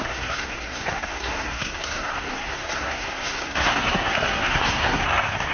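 Heavy rain falling steadily, a dense patter of drops that grows louder about three seconds in.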